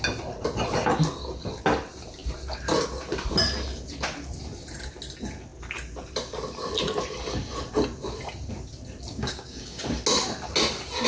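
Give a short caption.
Steel knife and fork clinking and scraping against a ceramic plate while cutting and picking up food, in irregular sharp clicks.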